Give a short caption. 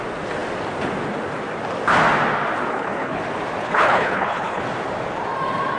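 Skateboards rolling on wooden ramps with boards slamming and clacking in an echoing hall.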